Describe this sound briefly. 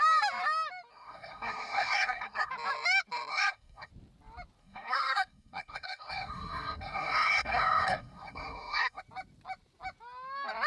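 Geese honking over and over, with several quick runs of rapid honks and clucks.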